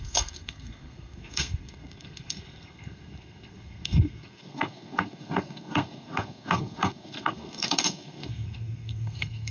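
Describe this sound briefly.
Light clicks and taps.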